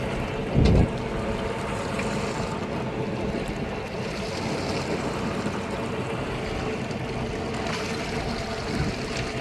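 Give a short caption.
Fishing boat's engine and machinery running steadily, with wind and sea water washing along the hull.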